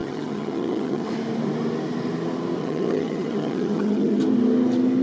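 Motor vehicle engine running, its pitch slowly rising and growing louder over the second half.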